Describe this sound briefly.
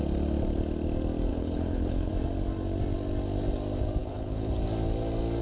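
Motorcycle engine accelerating.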